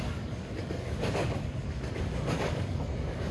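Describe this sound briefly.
Double-stack intermodal freight train's well cars rolling past close by: a steady rumble of steel wheels on rail, with a repeated clickety-clack as the wheel sets cross rail joints.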